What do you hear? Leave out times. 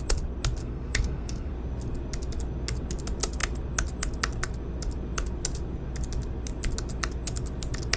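Typing on a computer keyboard: irregular runs of quick key clicks with short pauses between them.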